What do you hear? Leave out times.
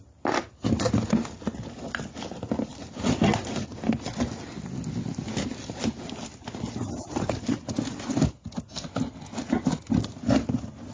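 A cardboard shipping box being opened by hand: tearing, scraping cardboard and crinkling crumpled packing paper, in irregular sharp clicks and crackles.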